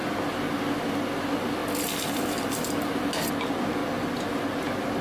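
Bolognese sauce sizzling in a frying pan as it is stirred with a wooden spoon, a steady hiss over a low hum, with a few short scrapes of the spoon about two and three and a half seconds in.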